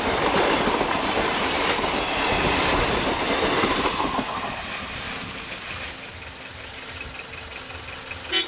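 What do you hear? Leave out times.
Blue Indian Railways express coaches passing at speed close by: a steady rumble with wheels clattering over the rail joints.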